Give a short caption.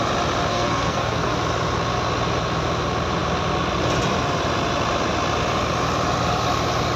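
Tractor-driven wheat thresher running: the tractor engine and the belt-driven threshing drum make a steady, loud mechanical din with a low hum.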